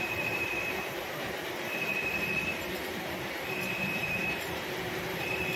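Milling machine cutting a helical pinion: steady machining noise with a high-pitched squeal that comes in about four times, roughly every second and three quarters, each lasting under a second.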